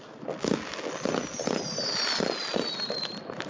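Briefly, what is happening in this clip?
Fireworks display.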